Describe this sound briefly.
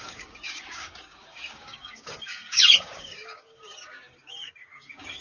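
Budgerigars chirping and chattering in many short calls.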